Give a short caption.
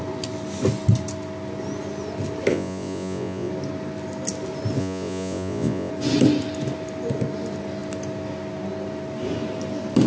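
Battery spot welder firing as nickel strip is welded to the pack's cells and circuit board.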